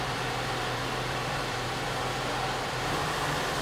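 A Sealegs amphibious boat's 28-horsepower fuel-injected Honda inboard engine running steadily, driving the hydraulic pump for the wheels. Its hum lifts slightly about three seconds in.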